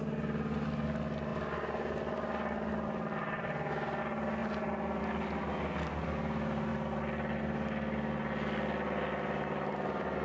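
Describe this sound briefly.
Small aircraft flying overhead.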